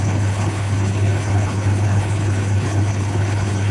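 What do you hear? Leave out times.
Beko WMY 71483 LMB2 washing machine running in its rinse program.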